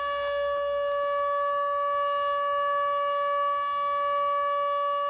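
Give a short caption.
Electromechanical outdoor warning siren, which the uploader takes for a Federal Signal Model 2, sounding a steady alert tone.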